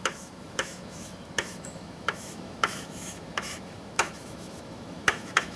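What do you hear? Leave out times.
Chalk on a chalkboard as a diagram is drawn.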